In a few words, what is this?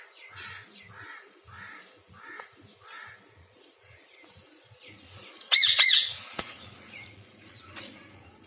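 parakeet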